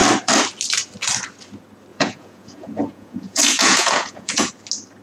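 Blue packing tape being peeled off the plastic casing of an HP Deskjet 1510 printer: short crackly rips in two runs, one at the start and another from about three and a half seconds in, with a few light clicks between.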